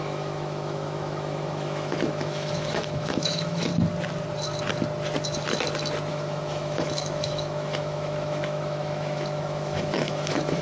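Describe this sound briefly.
A cat's claws scratching and pawing at the edge of a carpet.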